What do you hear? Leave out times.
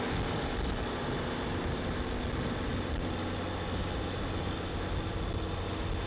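Caterpillar 3412 V12 diesel engine of an 890 hp repowered four-wheel-drive tractor running steadily, a deep drone with a thin high whine above it.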